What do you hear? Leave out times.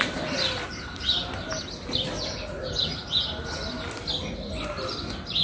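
Small birds chirping, many short, high calls overlapping, faint.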